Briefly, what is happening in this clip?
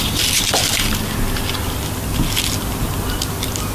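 Small detail knife cutting into wood.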